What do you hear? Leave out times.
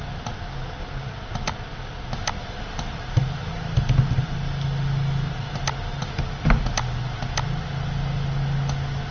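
Computer mouse clicking.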